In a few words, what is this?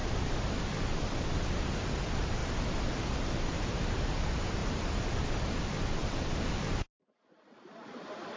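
noise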